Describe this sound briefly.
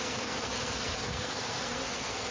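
A crowd of honey bees buzzing around the hive: a steady, continuous low hum of many wings. A few light knocks sound over it now and then.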